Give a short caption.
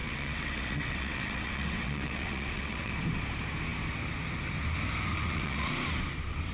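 Honda VFR800 V4 engine running at low road speed, heard muffled through a helmet-mounted camera's microphone with wind buffeting. A steady low hum sits under the noise throughout.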